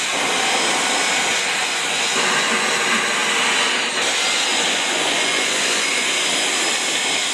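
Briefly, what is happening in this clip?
AGARO 33423 handheld dry vacuum cleaner running steadily with a high whine as its crevice nozzle is drawn over fabric to suck up hair.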